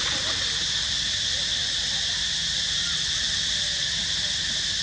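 Steady, high-pitched drone of a forest insect chorus, unchanging throughout, with faint scattered calls or voices underneath.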